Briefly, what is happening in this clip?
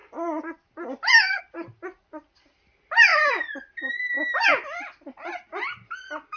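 Puppies about two weeks old whimpering and squealing, a busy run of short rising-and-falling cries.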